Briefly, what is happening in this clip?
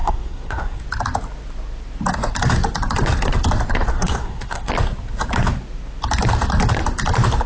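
Typing on a computer keyboard: quick runs of key clicks.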